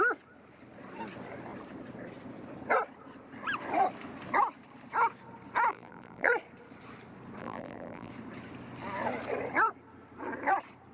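Dogs barking in play, a goldendoodle and a schnauzer: about a dozen short barks at uneven intervals.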